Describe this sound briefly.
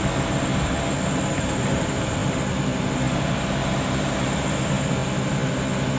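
Steady engine and road noise of a vehicle driving at speed, heard from inside the cabin.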